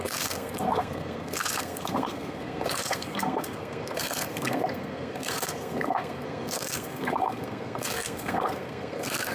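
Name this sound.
pouring water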